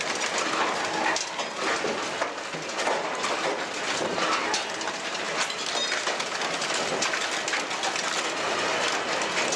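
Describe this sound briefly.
Industrial mobile shredder running, with shredded scrap clattering off its discharge conveyor: a dense, steady rattle made of many small knocks.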